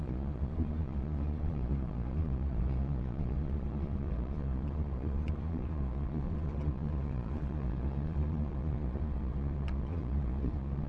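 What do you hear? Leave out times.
Freight cars of a passing train (tank cars, boxcars and covered hopper cars) rolling along the track in a steady low rumble, heard from inside a car, with a few faint ticks.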